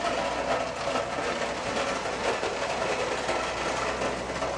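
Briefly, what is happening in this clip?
Crushed-stone ballast pouring and rattling out of small narrow-gauge hopper wagons onto the track, with shovels scraping and clinking in the gravel.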